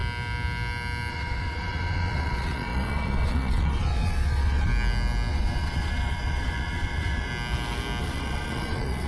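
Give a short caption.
Electric beard trimmer buzzing steadily as it trims the beard along the neck and jawline.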